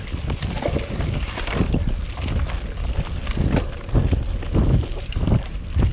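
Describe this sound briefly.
Cyclocross bike riding fast over a bumpy trail covered in fallen leaves, with wind buffeting the microphone as a constant low rumble and frequent short knocks and crackles as the tyres and frame jolt over the ground.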